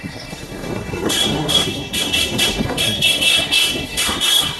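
Vehicle horns tooting in a quick series of about ten short blasts, starting about a second in, over the running of the torch relay convoy's vehicles as a bus passes close by.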